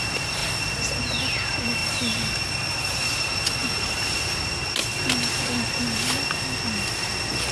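Outdoor ambience: a steady high-pitched drone of two even tones over a low rumble, with a short falling whistle near one and a half seconds in and faint low short calls here and there. A single sharp click about four and a half seconds in is the loudest sound.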